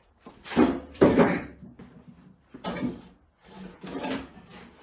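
A run of irregular knocks and clunks of objects being handled and set down, about six in all, the loudest a pair about a second in.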